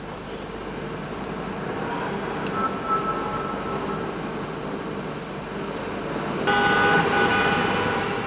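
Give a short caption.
City street traffic: a steady hum of passing vehicles.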